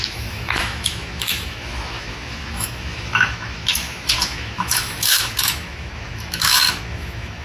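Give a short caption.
Hand tools being handled while a socket is fetched and fitted: irregular sharp metal clicks.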